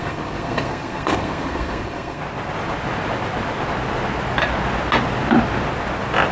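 A few light taps of cookies being set into a metal tin, then a quick pair of sharper metal clicks about four and a half seconds in as the tin's lid is pressed on, over faint room hiss.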